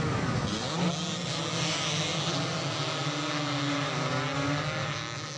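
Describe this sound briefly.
A pack of 125cc two-stroke underbone racing motorcycles revving hard as they brake, corner and accelerate past, many engines overlapping with their pitch rising and falling.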